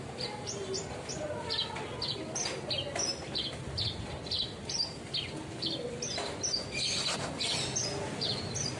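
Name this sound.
bush lark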